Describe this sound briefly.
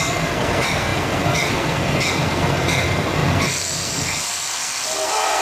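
Nathan K5LA five-chime air horn on an EMD FL9 diesel locomotive, heard from inside the cab, blowing for grade crossings.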